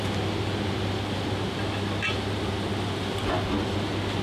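Steady low hum of commercial kitchen ventilation, with two light clicks around the middle.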